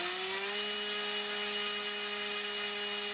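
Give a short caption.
NTM Propdrive 3842 EF-1 1300kv brushless outrunner motor spinning an 8x8 APC propeller on a 3-cell battery.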